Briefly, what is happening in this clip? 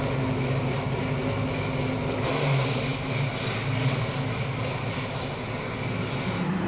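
1968 Camaro convertible's 502 big-block V8 running steadily.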